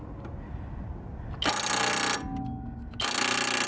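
Half-inch cordless impact wrench hammering on a 19 mm lower control arm bolt on its lowest setting: a short burst of under a second about one and a half seconds in, then, after a pause, a longer burst about three seconds in. On this setting it does not break the rusted bolt loose.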